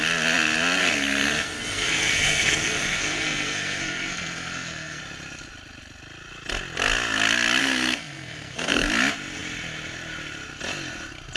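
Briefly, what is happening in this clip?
Honda motocross bike engine heard from the rider's helmet, revving up and down through gear changes and throttle chops as it laps a dirt track.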